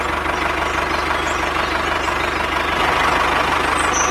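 Tractor engine running steadily at idle, with a low hum and a fast, even knock.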